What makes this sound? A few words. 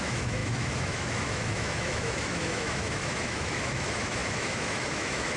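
rain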